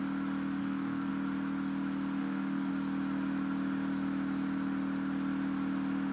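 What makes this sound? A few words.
tank engine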